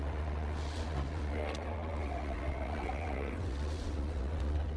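The Porsche 924S's 2.5-litre four-cylinder engine running, a steady low drone heard inside the cabin, with a single click about one and a half seconds in.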